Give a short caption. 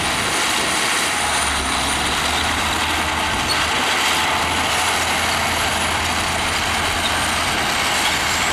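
Heavy diesel engines of a crawler bulldozer and dump trucks running steadily under load, a continuous low engine rumble.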